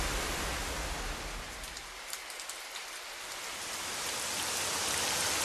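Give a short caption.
Sound-design rush of spraying water.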